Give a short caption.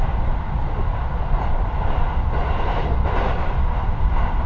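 Cabin noise inside a JR West 223 series electric train running at speed.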